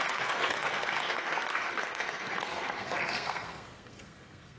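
Audience applauding, a dense patter of hand claps that dies away about three and a half seconds in.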